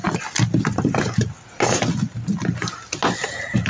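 Loose stones and rubble being handled and shifted by hand, giving a run of irregular clacks and scrapes, the sharpest knock about two seconds in.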